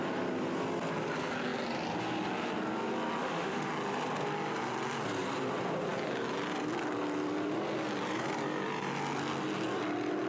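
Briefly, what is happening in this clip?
Several dirt-track sportsman modified race cars' V8 engines running together, their pitch wavering up and down.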